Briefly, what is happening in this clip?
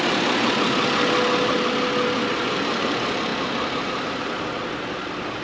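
The 3.2-litre V6 of a 2001 Mercedes-Benz CLK320 idling, heard through the open hood as a steady, even running noise that grows gradually quieter.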